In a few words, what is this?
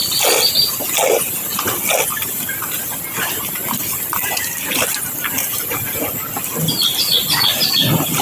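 hand milking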